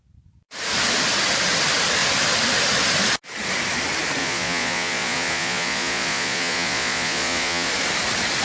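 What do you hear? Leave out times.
Water pouring over a small stone weir: a steady, even rush of falling water.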